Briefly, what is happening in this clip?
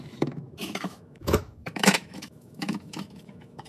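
Clear plastic food-storage containers clicking and knocking as they are handled, opened and set down, with leafy greens and other produce rustling. The taps are sharp and come irregularly.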